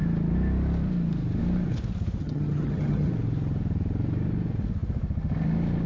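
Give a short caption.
ATV engine running under load as the quad crawls over rough forest ground, heard from on the bike.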